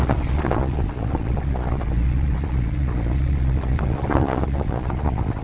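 A boat's engine running steadily with a low drone, under wind buffeting the microphone and the wash of rough seas against the hull.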